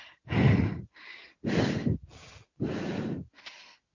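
A woman breathing hard during dumbbell squats: a strong, breathy exhale about once a second, with fainter inhales between.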